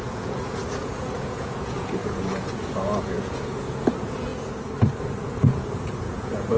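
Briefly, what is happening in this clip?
Honeybees humming steadily over an open hive. A few sharp knocks late on as the wooden hive frames and boxes are handled.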